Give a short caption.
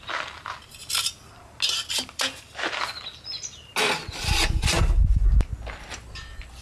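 Camping gear being handled.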